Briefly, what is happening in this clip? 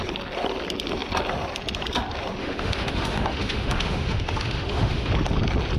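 Mountain bike ridden along a rough dirt trail: wind buffeting the microphone, with tyre noise and a constant scatter of knocks and rattles from the bike over bumps.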